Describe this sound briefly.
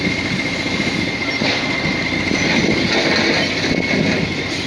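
Bulldozer at work: its diesel engine runs with a steady, slightly wavering high whine.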